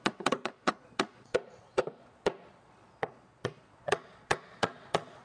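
Hammer striking plywood, driving nails into the panels of a speaker box. About fifteen sharp blows, two to three a second, with a short pause midway.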